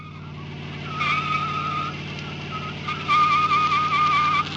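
Chevrolet Camaro doing a burnout: the engine runs hard while the spinning rear tyre squeals. The high squeal starts about a second in, wavers, and drops out briefly midway.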